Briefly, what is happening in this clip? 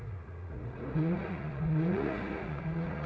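Mazda Miata NB's four-cylinder engine, heard from inside the cabin, revving up and down in repeated swings as the car is driven hard.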